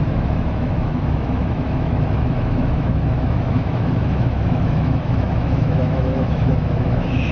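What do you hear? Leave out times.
Steady low engine rumble, loud throughout.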